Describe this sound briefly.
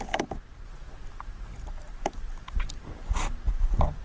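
Muffled knocks, clicks and scrapes picked up underwater, over a low rumble of moving water.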